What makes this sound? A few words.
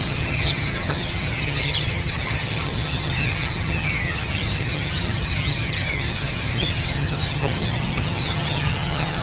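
bird flock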